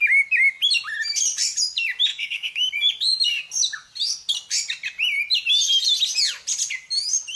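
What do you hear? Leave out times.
Caged oriental magpie-robin (kacer) singing loudly in rapid, varied, high-pitched phrases.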